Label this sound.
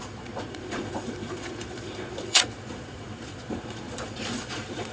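camera shutter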